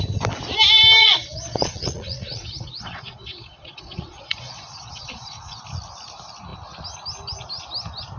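A goat bleats once, about half a second in: a loud call of about half a second that drops in pitch at its end. Small birds chirp faintly in quick runs of short notes in the background.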